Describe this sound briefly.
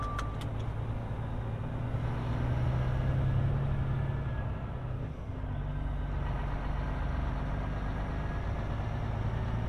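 Road train's diesel engine pulling away and accelerating through the gears, its pitch climbing and dropping back at each shift, heard from inside the cab.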